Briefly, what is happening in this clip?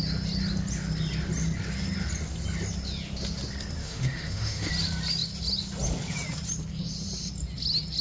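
Farmyard chickens clucking.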